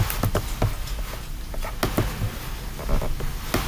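Stylus tapping on a tablet's touchscreen: a string of irregular sharp taps and clicks, bunched a few at a time.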